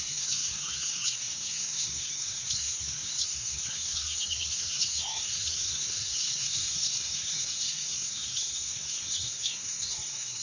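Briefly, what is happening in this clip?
Steady high-pitched chirring of crickets or other insects.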